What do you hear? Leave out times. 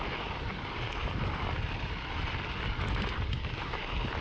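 Mountain bike rolling on a gravel track, with wind buffeting the microphone and tyre crunch.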